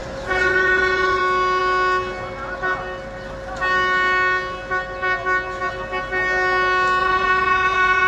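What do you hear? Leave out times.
Vehicle horns sounding in long held blasts, at least two at different pitches.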